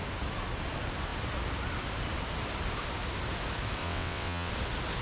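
Vazhachal waterfall's water rushing steadily, an even roar without breaks.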